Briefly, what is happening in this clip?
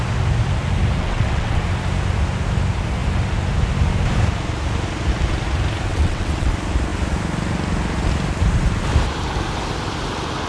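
Gusty wind buffeting the microphone: a rumbling, fluctuating rush of noise.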